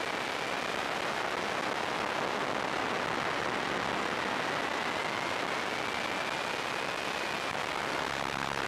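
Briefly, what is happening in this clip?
Steady loud rushing hiss on the T-Rex 500 electric helicopter's onboard FPV audio during a fast descent, most likely air rushing over the microphone. A faint whine of the motor and rotors wavers in pitch behind it.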